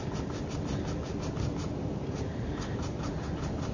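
Stiff paintbrush lightly scrubbing acrylic paint onto the painting surface in the dry-brush technique: a faint quick run of short rubbing strokes, several a second.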